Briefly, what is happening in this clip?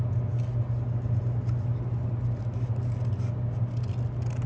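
Small scissors snipping through paper in many short, irregular cuts as a paper figure is cut out around its limbs, over a steady low hum.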